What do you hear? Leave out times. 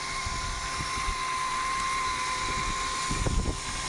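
Oldsmobile Alero's 3400 V6 idling steadily at just over a thousand rpm, just jump-started after sitting, with a steady high whine over the engine note. Scattered knocks and thumps come through it, mostly in the first part.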